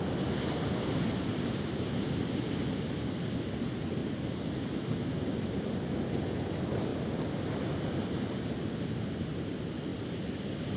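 Steady rush of ocean surf mixed with wind blowing across the microphone.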